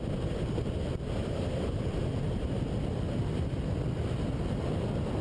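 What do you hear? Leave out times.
A 2008 Subaru Impreza 2.5i driving at speed, heard from its onboard camera: a steady, unchanging rush of wind and road noise with the engine's drone underneath.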